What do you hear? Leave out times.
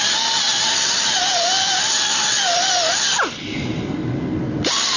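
Pneumatic right-angle mini sander running, with a hissing air exhaust and a whine that wavers and drops in pitch as the disc is pressed onto the cast aluminium of the compressor casting.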